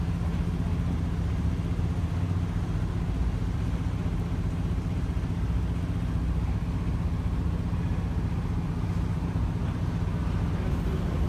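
Engine of a compact tracked spider crane running steadily, a constant low hum.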